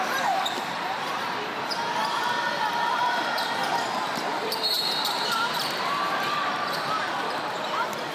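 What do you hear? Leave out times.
A basketball bouncing on the court during play, with the hubbub of many voices from players and spectators echoing through a large hall.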